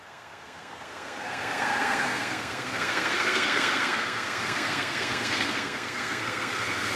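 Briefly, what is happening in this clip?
Container freight train passing at speed.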